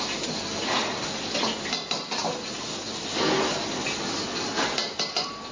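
Metal ladle clanging and scraping against a steel wok as vegetables are stir-fried, with irregular sharp knocks every second or so. Underneath runs the steady rush of the gas wok burner.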